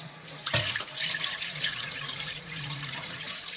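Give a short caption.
Rice being washed by hand in an aluminium pot: water sloshing as the grains are swirled and the cloudy rinse water is poured off into the sink.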